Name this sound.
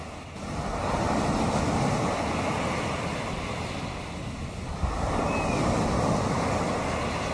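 sea waves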